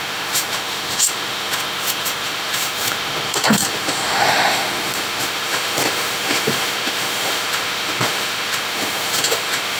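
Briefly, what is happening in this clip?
Knife and cucumber pieces knocking and clattering on a kitchen countertop as they are handled.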